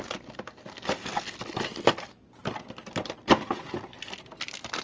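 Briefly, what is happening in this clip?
2023 Bowman Chrome University trading-card boxes and foil packs being torn open and crinkled: irregular rips and rustles.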